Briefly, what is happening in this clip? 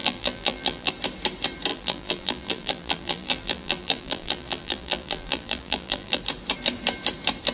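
Clock ticking: a fast, even run of identical sharp ticks that never changes or stops.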